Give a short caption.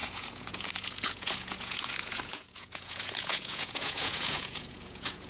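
Clear plastic shrink wrap being torn and peeled off a Blu-ray/DVD case, crinkling and crackling in quick irregular snaps.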